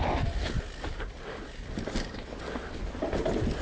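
Alloy Santa Cruz Bronson V3 mountain bike rolling down a rooty dirt trail, with scattered knocks and rattles from the bike as it goes over the bumps, and a heavier thump near the end.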